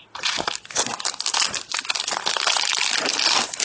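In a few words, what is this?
card pack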